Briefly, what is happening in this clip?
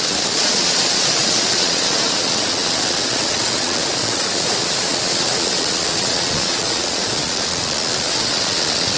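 Fast river rushing over boulders in whitewater rapids: a steady, loud rush of water.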